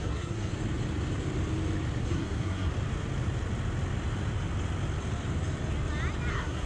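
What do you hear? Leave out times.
Diesel engines of farm tractors running as they drive past in a column, a steady low rumble.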